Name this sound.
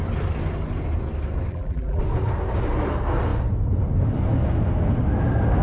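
roller coaster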